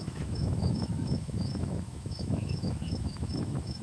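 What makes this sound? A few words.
insect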